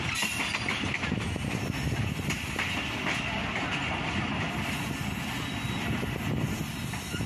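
Express passenger train running along the track, heard from an open window of one of its coaches: a steady rumble of wheels on rail with occasional clicks as the wheels cross rail joints and points.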